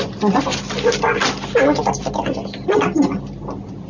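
A string of short whining cries, each falling in pitch, about eight in all, the loudest at the very start, typical of an animal whining.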